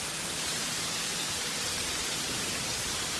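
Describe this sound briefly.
Heavy rain falling steadily on tiled roofs and streets, a constant even hiss.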